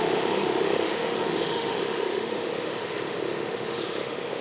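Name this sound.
engine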